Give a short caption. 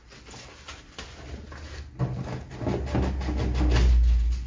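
Hand sanding a plastic motorcycle fairing with a sanding sponge and folded sandpaper.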